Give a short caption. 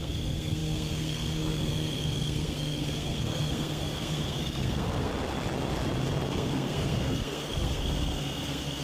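Electric motors and propellers of an RC multirotor heard from its onboard camera in flight: a steady hum that shifts in pitch as the throttle changes. Wind rushing over the microphone swells and fades throughout.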